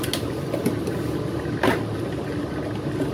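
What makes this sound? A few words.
boiling pot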